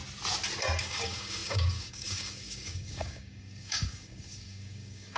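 Textile riding gear being stuffed by hand into a front-loading washing machine's drum: fabric rustling and a few short knocks against the drum and door, the loudest near the end.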